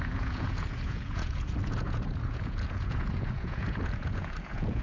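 Wind buffeting the microphone of a camera riding on a moving bicycle, a constant low rumble with scattered light clicks and rattles.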